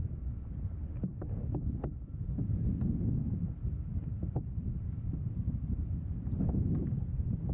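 Wind buffeting the camera microphone, a steady low rumbling noise, with a few light clicks of handling scattered through it.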